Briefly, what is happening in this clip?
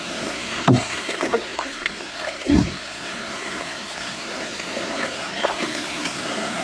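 Canoe being paddled on calm water: faint dripping and small splashes from the paddle strokes.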